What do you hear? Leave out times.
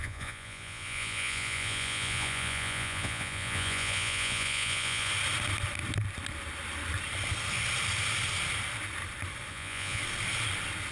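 Snowboard riding fast on a groomed course: the board's edge hissing and scraping over packed snow.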